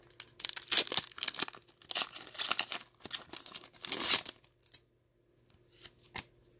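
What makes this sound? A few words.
booster pack wrapper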